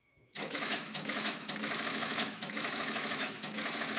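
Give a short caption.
Relays and crossbar switches of a Western Electric No. 5 crossbar telephone exchange operating as a test call is set up and tested. A single click.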